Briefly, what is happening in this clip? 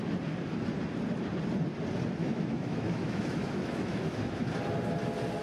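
Heritage trains running side by side, wheels rumbling and clattering on the track.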